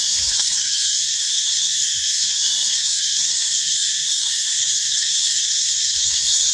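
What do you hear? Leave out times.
Cicada chorus in the forest canopy: a steady, loud high-pitched buzz that never lets up, with a few faint short squeaks now and then.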